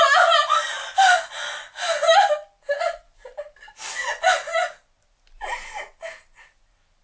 Sad Screams
Young lady heartbroken
crying, DM152, MUS152, sad, screaming